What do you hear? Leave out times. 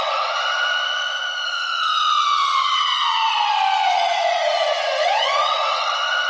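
Emergency vehicle siren wailing.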